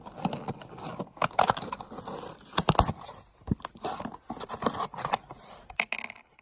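Cardboard box and paper packaging crinkling and tearing in irregular crackles, with louder clusters in the first half.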